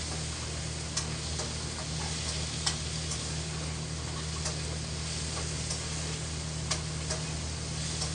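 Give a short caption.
Steady low electrical hum with a constant hiss, and a few faint clicks scattered through it.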